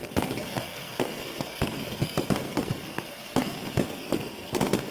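Fireworks display: shells bursting in quick, irregular succession, several bangs a second, with crackling between them.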